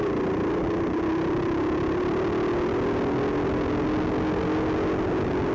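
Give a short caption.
Go-kart engine heard on board, loud and close, running hard through a lap; its pitch rises and falls repeatedly as the kart accelerates out of corners and slows into them.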